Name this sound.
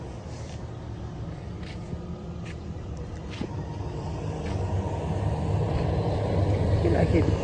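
vehicle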